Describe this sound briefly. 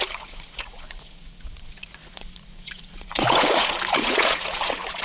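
Water splashing as a hooked speckled trout thrashes at the surface while being landed by hand at close range.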